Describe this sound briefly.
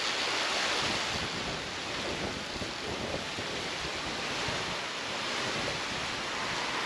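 Wind buffeting the microphone over the rushing and splashing of choppy current-driven water around a bridge pier.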